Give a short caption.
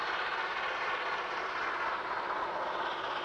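Steam locomotive J1211 running past with its train: steady exhaust and running noise that grows louder as it nears.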